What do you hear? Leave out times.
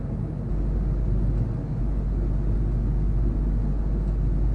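Running noise of a Millennium electric train heard from inside its driver's cab: a steady low rumble of wheels on rail and traction equipment as the train runs along the line.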